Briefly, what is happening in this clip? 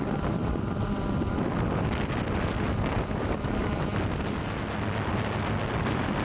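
A drone's electric motors and propellers, heard from the drone's own camera.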